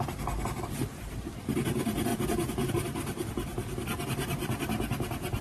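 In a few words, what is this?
colored pencil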